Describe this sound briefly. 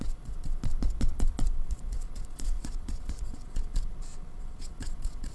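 A flat paintbrush with white acrylic paint dabbing and stroking on paper, making a run of short scratchy taps and brush strokes.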